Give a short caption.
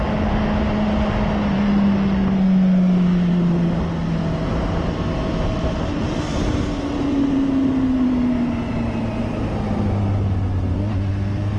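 Motorcycle engine under way, its note climbing and sinking several times as the revs change, over a steady rush of wind noise.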